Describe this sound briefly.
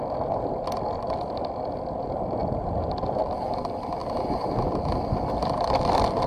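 Steady running noise of a vehicle travelling down a dirt track, a continuous rumble of tyres on the rough surface with a few sharp knocks from stones or rattles.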